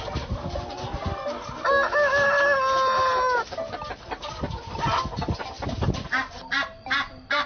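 Domestic chickens clucking, with a rooster crowing once: a loud, long call of nearly two seconds about one and a half seconds in. Near the end, a run of short, evenly spaced calls begins.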